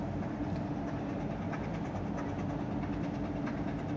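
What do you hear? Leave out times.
Cargo ship's diesel engine running steadily under way, a continuous drone with a steady low hum and faint ticking.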